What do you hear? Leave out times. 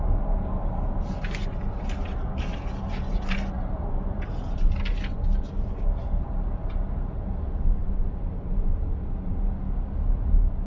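Steady low road and engine drone inside the cabin of a Range Rover L405 cruising at motorway speed.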